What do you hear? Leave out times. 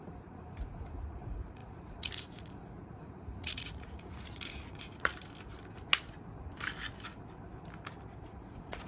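Manual spring-powered toy BB gun (319 model) being handled, cocked and fired: about a dozen sharp plastic clicks and snaps at irregular intervals.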